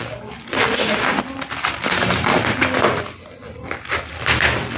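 Plastic packaging crinkling and rustling in irregular bursts as it is opened.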